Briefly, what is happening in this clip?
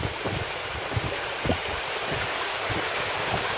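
Flowing river water, a steady rushing hiss.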